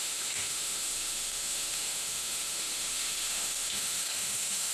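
Onions, tomatoes and ground spices sizzling steadily in hot oil in a metal pot, stirred with a wooden spatula, which grows a little louder about four seconds in. A few light clicks sound over the sizzle.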